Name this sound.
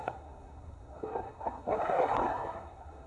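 water splashing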